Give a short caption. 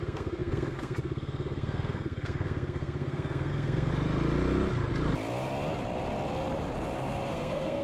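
KTM RC 200's single-cylinder engine running as the motorcycle rides at low speed through town streets, with the sound shifting suddenly several times.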